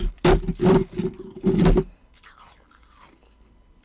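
Powdery ice circles being chewed close to the microphone: three loud crunches in the first two seconds, then only faint rustles.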